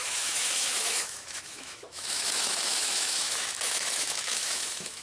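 Tissue paper and plastic packing crinkling as hands rummage through a cardboard box. It comes in two long spells with a short lull about one and a half seconds in, and stops suddenly near the end.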